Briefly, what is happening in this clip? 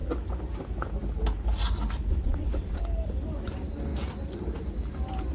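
Someone chewing macaroni pasta, with soft mouth sounds and scattered short clicks and scrapes as a steel spoon scoops pasta from a steel plate.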